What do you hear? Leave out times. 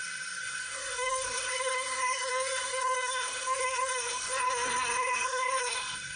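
Dremel rotary tool running at high speed, a steady high-pitched whine, as its bit grinds out a crack in a plastic motorcycle fairing.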